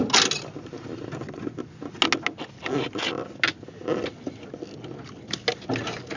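Coat-hanger wire with cables taped to it being pulled through a hole in a car's firewall: irregular scraping and rustling with scattered clicks and knocks.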